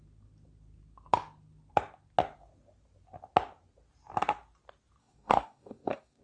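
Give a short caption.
Chunks of chalk being bitten and chewed close to a clip-on microphone.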